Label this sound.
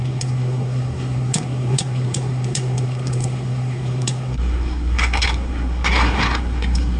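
scissors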